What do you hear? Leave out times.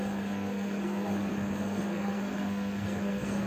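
Steady low hum with a faint hiss underneath: constant background noise in the recording.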